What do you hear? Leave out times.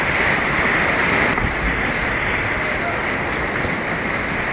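Rushing whitewater of a creek rapid, heard up close from a kayak running it, with water splashing over the boat and camera. A few brief knocks stand out above the steady rush.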